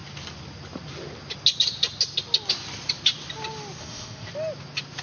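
Animal calls: a quick run of about nine sharp, high chirps over a second and a half, then a few short squeaky calls.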